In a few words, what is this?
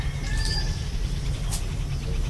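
bird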